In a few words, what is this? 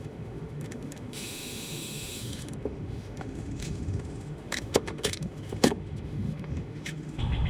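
power driver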